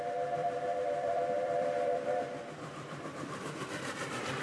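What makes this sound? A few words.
steam train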